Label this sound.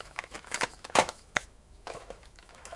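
plastic bag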